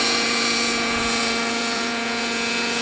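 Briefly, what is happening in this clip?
Knight 50 3D radio-controlled model helicopter in flight: its engine and rotors give a steady whine whose pitch drifts slightly up and down as it manoeuvres.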